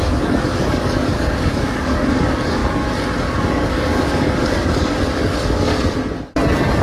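Motorboat engine running steadily while the boat is under way, with wind rushing over the microphone. The sound cuts out abruptly about six and a half seconds in and comes straight back.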